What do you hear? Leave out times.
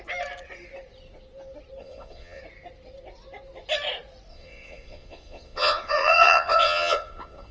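Desi chickens.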